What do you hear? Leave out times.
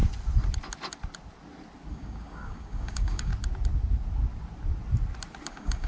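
Fishing reel clicking in three short runs of quick ticks as the line is cranked in, over a low rumble of wind on the microphone.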